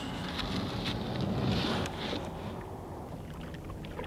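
Paddle strokes and water splashing around a small paddled boat, loudest about one and a half seconds in, then settling to a lighter wash of water.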